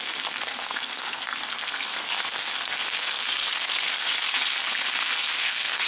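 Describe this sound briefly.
Chicken pieces frying in hot oil in a clay pan.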